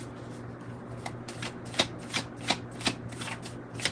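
Deck of tarot/oracle cards being shuffled by hand: a quiet run of short card slaps, two or three a second.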